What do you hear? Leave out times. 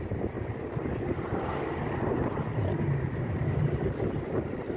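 Steady road and engine noise of a car driving, heard from inside the cabin, with wind rushing over the microphone.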